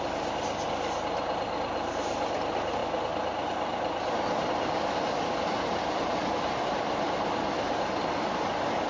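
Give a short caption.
Boat engine running steadily under way.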